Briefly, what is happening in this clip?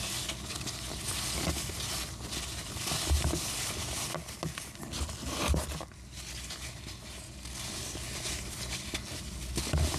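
Dry pressed black sand crushed and crumbled by hand, a continuous gritty rustle of powder sifting through the fingers with sharp crunches each time a chunk snaps.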